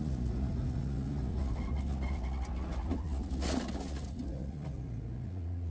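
Rally car's engine heard from inside the cabin, running hard. A sharp crack comes about three and a half seconds in. The engine revs then drop as the car slides round in a spin, kicking up dust.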